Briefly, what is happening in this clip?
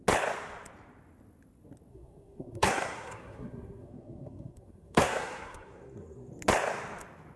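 EAA Windicator revolver firing .357 Magnum rounds.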